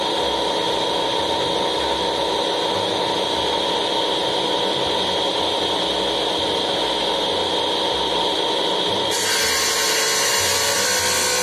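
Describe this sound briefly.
Electric masonry tile saw running steadily with a constant motor whine.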